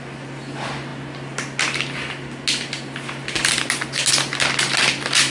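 Kitchen items being handled: a couple of sharp clicks, then a quick run of clicks and rattles lasting a few seconds, over a steady low hum.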